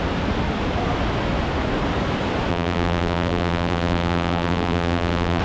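Loud, steady rush of a waterfall plunging down a narrow gorge.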